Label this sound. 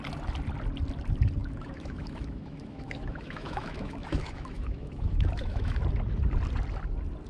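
kayak paddle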